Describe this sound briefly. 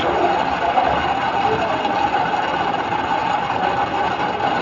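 Steady mechanical hum: a constant mid-pitched tone over an even hiss.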